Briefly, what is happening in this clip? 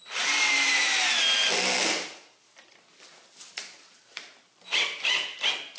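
Cordless drill countersinking holes in melamine-faced particle board.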